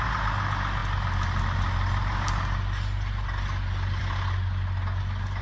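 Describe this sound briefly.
TGB 30 off-road truck's engine running steadily as the truck drives slowly through forest terrain.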